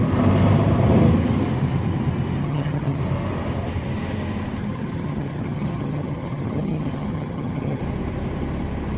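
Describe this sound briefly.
Heard on board a 2011 NABI 40-SFW transit bus: its Cummins ISL9 inline-six diesel and ZF Ecolife six-speed automatic transmission running with steady road noise.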